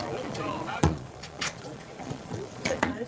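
Outdoor soccer-field sound: short shouts from spectators and players, with a sharp thud about a second in and lighter knocks near one and a half and two and a half seconds in.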